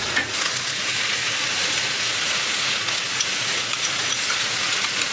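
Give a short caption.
Bean sprouts and squid sizzling in a hot wok over a gas flame, stirred with a wooden spatula scraping and tapping the pan.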